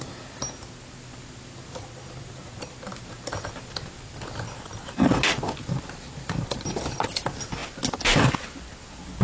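A few metallic clicks and scrapes of an Allen key working tight set screws out of a flat-belt step pulley, the pulley knocking as it is handled on the bench. The clicks start about five seconds in, one sharp click near the middle of them.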